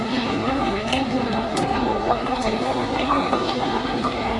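Nespresso Vertuo Next coffee machine running its first-use cleaning cycle, its pump running steadily while a thin stream of water pours into a mug.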